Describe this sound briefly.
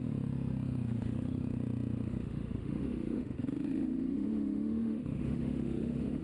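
KTM 500 EXC single-cylinder four-stroke dirt bike engine running under the rider, its pitch rising and falling with the throttle.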